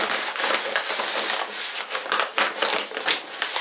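Paper wrapping being handled and pulled open by hand, rustling with many short crackles.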